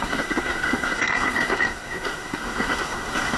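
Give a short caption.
A toboggan sled rolling down a stainless steel summer toboggan trough: a steady rumbling rattle with a high whine.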